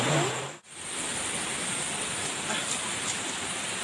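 Steady, rain-like hiss of outdoor background noise. It drops out suddenly for a moment about a second in, then carries on evenly.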